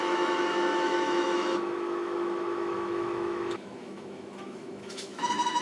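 Small DVD-drive stepper motors of a homemade pen plotter running, giving a steady whine made of several high tones as they move the pen. The sound drops about one and a half seconds in and goes almost quiet a little past halfway. Near the end it starts again with rapid, even stepping pulses under a steady whine.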